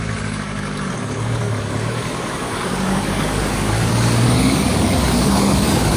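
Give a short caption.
Troller 4x4's diesel engine working hard as the truck ploughs through a water-filled mud rut, its note rising and falling, with mud and water splashing from the tyres.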